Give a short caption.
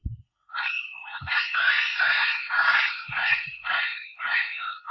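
Red-lored amazon parrot calling. It gives three loud squawks.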